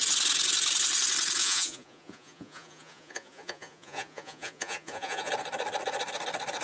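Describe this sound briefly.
Hand filing of a steel shaft.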